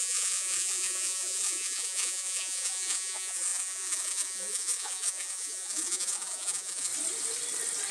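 Sliced onions sizzling in hot ghee and coconut oil in an aluminium pressure cooker: a loud, steady hiss that starts suddenly as they go in and slowly eases.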